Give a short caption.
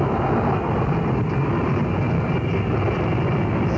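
Twin turbofan engines of a Beriev A-40 Albatros jet amphibian running at high power as it speeds across the water: a steady rushing noise with a thin, high, even whine.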